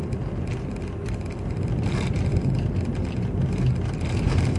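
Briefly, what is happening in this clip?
Steady low rumble of a car driving, heard from inside the cabin: engine and tyre noise on a paved road.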